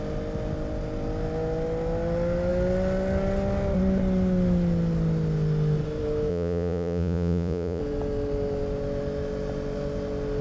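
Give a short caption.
Yamaha XSR900's three-cylinder engine running through an SC-Project 70s conical 3-into-1 exhaust while the bike is ridden through bends. The pitch climbs and falls with the throttle and is broken by several quick gear changes.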